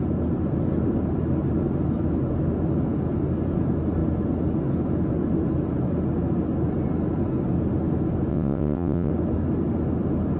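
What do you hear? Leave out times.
Steady cabin noise inside a Boeing 737-800 in flight: the CFM56-7B turbofan engines and rushing airflow make a loud, even, low drone.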